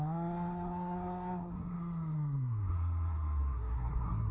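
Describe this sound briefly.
2010 Ford Fusion's 2.5-litre inline-four exhaust note through a custom exhaust, heard at the tailpipes while driving.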